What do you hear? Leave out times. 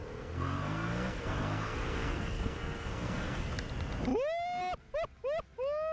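Yamaha MT-07 parallel-twin on its stock exhaust accelerating hard, its revs climbing, dropping back and climbing again.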